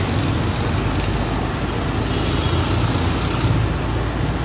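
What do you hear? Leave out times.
Steady background din of street traffic with a low rumble, mixed with the gas burner running under a wok of heating oil.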